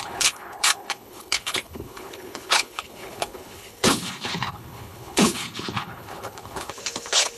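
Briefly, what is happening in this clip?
Rifle fire on a range: several bolt-action service rifles fired one shot at a time at irregular intervals. There are about six loud cracks, each with a short echo, and fainter shots and clicks in between.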